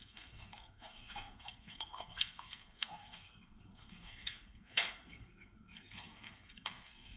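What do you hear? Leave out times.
Close-up chewing of crunchy food: irregular crisp crunches and mouth clicks.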